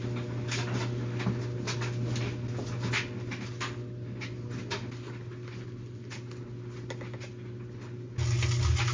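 A steady appliance-like motor hum with scattered clicks and knocks of things being handled. A little over eight seconds in, a louder rushing noise starts over it.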